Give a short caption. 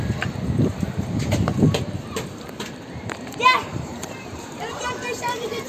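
Children's high-pitched voices calling and shrieking in play, with scattered knocks and footsteps on a playground climbing frame.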